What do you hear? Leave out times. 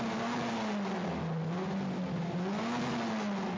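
Citroën Saxo 1.6 8V rally car's four-cylinder engine idling just after a start, through its sport exhaust.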